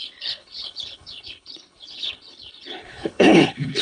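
Small birds chirping repeatedly in the background, thin high calls that keep on through the pause. Near the end comes one short, loud, rasping burst of noise.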